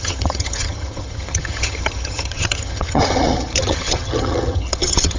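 Knife cutting and scraping into the bark of a fallen pine log: an irregular scatter of small cracks, snaps and scratchy crackles as the bark is scored to test whether it will still peel.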